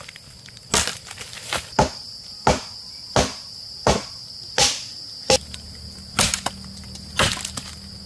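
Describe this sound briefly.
Wood being chopped by hand.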